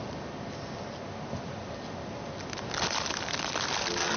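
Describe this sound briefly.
A thin plastic bag crinkling and dry toasted bread crunching as it is crushed by hand inside the bag.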